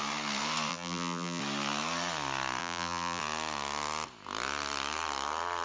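Snow bike engine revving hard in deep powder, its pitch rising and falling with the throttle. The revs drop away briefly about four seconds in, then pick up again.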